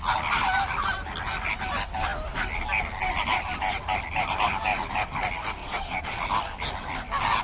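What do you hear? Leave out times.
A flock of flamingos honking and chattering, many goose-like calls overlapping without a pause.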